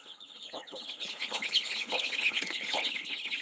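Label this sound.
chicks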